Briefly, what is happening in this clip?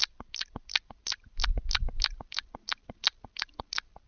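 A cat licking a screen up close.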